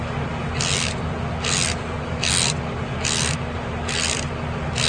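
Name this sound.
torque wrench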